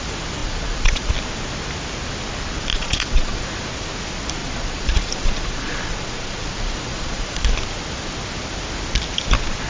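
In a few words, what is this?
underwater camera rig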